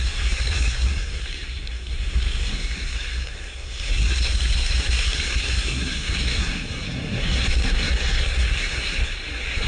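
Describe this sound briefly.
Wind rushing over the microphone of a skier's camera in continuous gusts while skiing down a groomed run.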